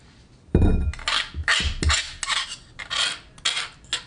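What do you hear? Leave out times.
A metal spoon scraping chilli sambal off a cobek mortar into a ceramic bowl, with scrapes and clinks against the mortar and the bowl rim.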